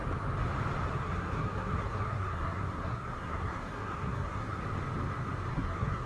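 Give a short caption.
Motorcycle riding at road speed, its engine and the rush of wind running steadily together with a constant drone and no gear-change bursts. The sound eases slightly as the bike slows.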